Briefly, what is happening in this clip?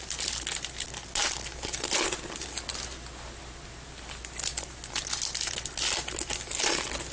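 Foil packs of Panini Contenders football cards being torn open and crinkled by hand, with several sharper, louder crinkles among steady rustling.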